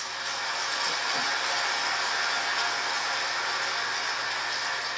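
A large audience applauding, a steady wash of clapping that eases off slightly near the end.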